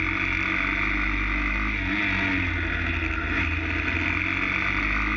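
Single-cylinder four-stroke engine of a 160 cc pit bike running under way, heard onboard. The revs hold fairly steady, with small dips in pitch about one and a half seconds in and again near the end.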